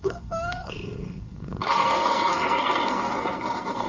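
A domestic cat purring, with a short meow about half a second in. The purring cuts off abruptly before two seconds, and a louder, steady hiss with a whirring hum takes over.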